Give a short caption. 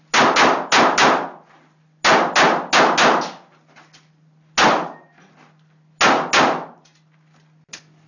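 Rapid pistol fire, about fifteen shots in quick strings of two to four, each a sharp crack with a short metallic ring in a small wooden-walled indoor range.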